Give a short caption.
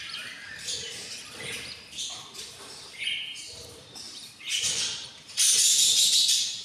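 Budgies chirping: short calls over and over.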